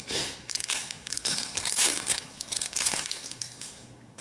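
A Topps Chrome trading-card foil pack being torn open and crinkled by hand: a run of sharp crackling rustles for about three seconds, then quieter handling with a small click near the end.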